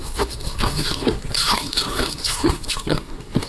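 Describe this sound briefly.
Biting and chewing a slab of frozen shaved ice: rapid, continuous crunching.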